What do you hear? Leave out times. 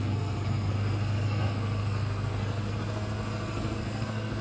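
A vehicle engine idling steadily with a low, even hum.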